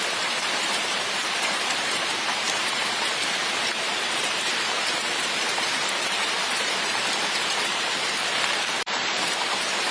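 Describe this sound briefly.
Heavy rain falling steadily onto flooded pavement, an even unbroken wash of pouring water.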